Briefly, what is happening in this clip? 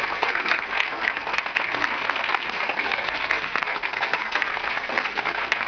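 A roomful of people applauding: dense, steady clapping from many hands at the close of a speech.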